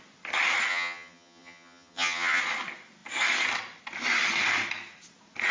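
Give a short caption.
Walnut shell halves being slid and shuffled across a wooden tabletop.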